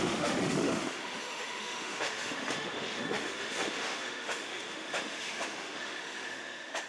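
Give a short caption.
Rail vehicle running along track, its wheels squealing in several high steady tones over the running noise, with clicking from the rails.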